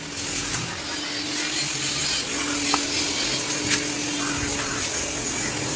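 Urban outdoor background noise with a low steady hum that drops out now and then and a few faint clicks. It starts abruptly after a brief silence.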